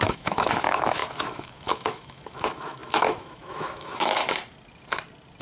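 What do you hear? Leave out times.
Peeling the lid off a Littlest Pet Shop Hungry Pets can and pulling out the purple plastic wrappers inside: irregular bursts of tearing and plastic crinkling.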